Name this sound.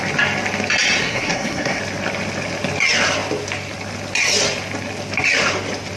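wok stirring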